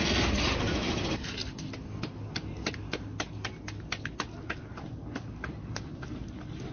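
Wood fire under a flat griddle stone crackling, with many sharp, irregular snaps, from about one and a half seconds in. Before that comes a dense rubbing hiss as a hand wipes the hot stone.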